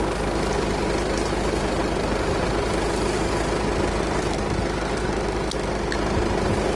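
Vehicle engine idling steadily, with a single sharp click about five and a half seconds in.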